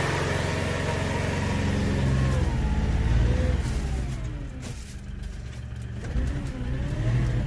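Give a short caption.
LS XU6150 tractor's diesel engine running while the tractor is driven and manoeuvred, engine speed rising and falling.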